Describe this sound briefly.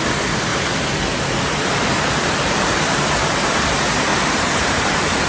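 Loud, steady rush of a waterfall's falling water.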